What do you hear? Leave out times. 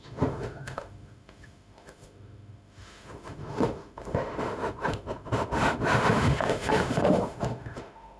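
Cardboard box and headphones being handled: scraping and rustling as the over-ear headphones are pulled out of their box, with scattered clicks.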